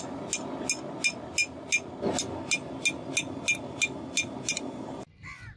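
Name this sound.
forging hammer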